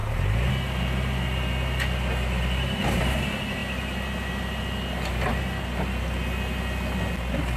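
JCB 3DX backhoe loader's four-cylinder diesel engine rising from idle to higher revs about a third of half a second in and then running steadily, with a high whine over it. A few short knocks come through, the loudest about two and a half seconds in.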